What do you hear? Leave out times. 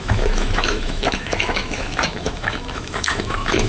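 Close-miked chewing of a mouthful of egg paratha roll: soft, wet mouth sounds and lip smacks.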